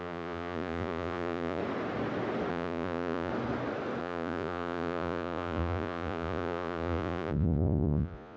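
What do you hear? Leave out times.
Wind on the camera microphone.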